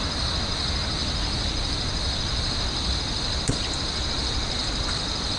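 Insects chirring steadily in one high, even pulsing band, with a single sharp click about two-thirds of the way in.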